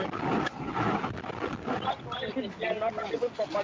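Speech over a video call, muffled and distorted so that the words cannot be made out.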